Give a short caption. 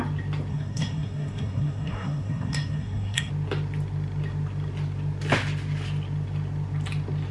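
Close-up eating sounds: chewing, with scattered sharp clicks and small clinks of a hand against a plate, over a steady low hum with a fast, even pulse.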